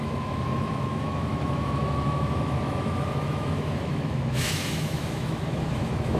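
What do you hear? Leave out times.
Cummins ISL9 diesel engine and ZF Ecolife automatic transmission of a NABI 416.15 transit bus, heard on board while under way: a steady low drone.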